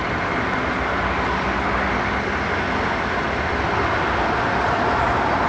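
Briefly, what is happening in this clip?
Diesel locomotive engine running steadily as it hauls a slow engineering train, getting gradually louder as it comes closer.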